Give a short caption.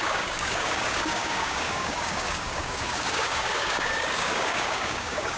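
Heavy rain with sea surf.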